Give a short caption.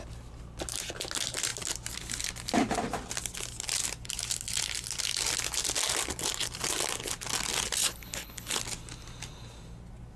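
Clear plastic wrapping around trading cards being torn open and crinkled by hand: a few light clicks.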